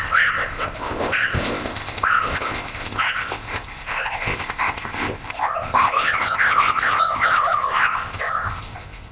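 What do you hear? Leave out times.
Dogs barking and yipping excitedly in quick, repeated high-pitched yaps, with water splashing as Labradors swim in a pool.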